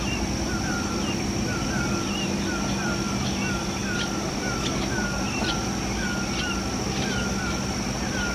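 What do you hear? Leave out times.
Brown bullfinch calling.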